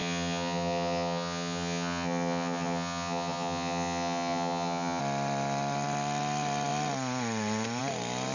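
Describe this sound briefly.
Kingpark two-stroke petrol chainsaw running at high revs while cutting into a tree trunk and its branches. Its pitch dips and recovers as the chain loads up in the wood.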